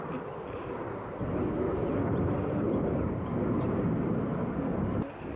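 Jet airliner engines during the takeoff climb: a steady, even rumble that grows louder about one and a half seconds in and holds.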